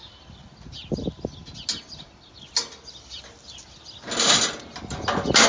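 A roll of netwrap being pushed along and seated in a round baler's net-wrap holder: a few light knocks, then two longer scraping rushes about four and five and a half seconds in, the second the loudest.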